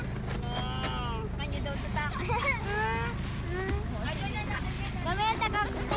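Several people talking and exclaiming at once, over the steady low rumble of a vehicle cabin; the voices grow louder near the end.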